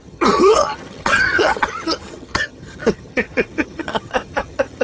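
A woman's voice: a couple of wordless cries, then from about three seconds in a rapid staccato laugh, about five short bursts a second.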